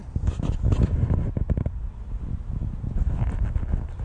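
Wind buffeting the microphone, a steady low rumble, with a few light clicks and knocks about one and a half seconds in.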